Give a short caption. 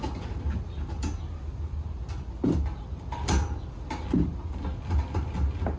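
Irregular clinks, clicks and knocks of metal fire-pit parts being handled and screwed together, with a few louder clanks scattered through.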